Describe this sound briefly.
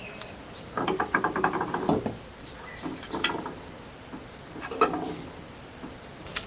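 Scattered sharp clicks and knocks as ingredients are added by hand to a clay cooking pot.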